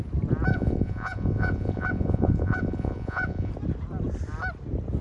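A flock of Canada geese honking, many short calls following one another every fraction of a second, over a steady low rumble.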